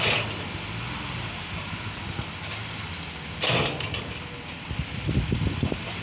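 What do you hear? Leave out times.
Loaded tipper truck with about an 8-ton load rating driving slowly over a rough harvested field, its diesel engine running steadily.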